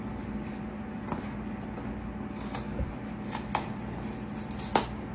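Elephant ear leaf stalk being peeled by hand: faint crisp snaps and rips as strips of skin are torn off the stem, a few sharp ones scattered through, the loudest near the end.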